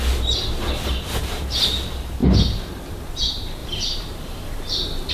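Small birds chirping outdoors in short repeated calls, one or two a second, over a faint low background rumble, with a single dull thump about two seconds in.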